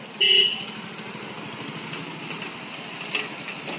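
Motorcycle engines running as motorcycles ride past close by, the engine noise growing louder near the end. A short, loud horn beep sounds about half a second in.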